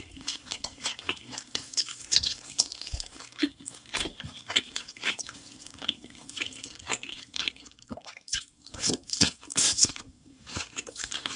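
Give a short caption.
Close-miked chewing and crunching of spicy jjajang with chillies and fried dumplings: a continuous run of small crackling chews and bites.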